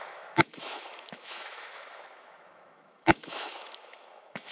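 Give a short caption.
Heritage Rough Rider .22 LR single-action revolver firing Armscor 36-grain high-velocity hollow points.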